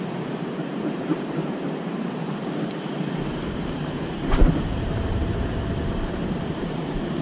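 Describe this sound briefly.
Water pouring from concrete drain pipes and splashing into a pond in a steady rush.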